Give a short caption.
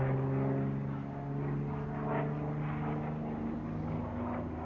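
Piston-engined propeller fighter in a flying display, its engine drone swelling and sagging in pitch as it manoeuvres.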